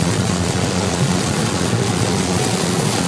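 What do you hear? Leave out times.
Heavy rain pelting the car's roof and windshield while driving, heard from inside the cabin, mixed with the tyres hissing on the flooded road: a dense, steady noise.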